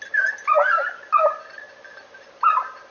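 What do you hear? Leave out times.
Beagle giving tongue while running a hare's trail: short, high-pitched yelping cries in two bursts.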